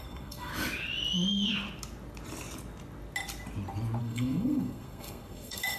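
Metal spoon clinking against a ceramic soup bowl three times, each strike with a short ring, while noodle soup is eaten. Between the clinks are eating sounds: a loud slurp about half a second in and a low hummed 'mm' that rises at its end, past the middle.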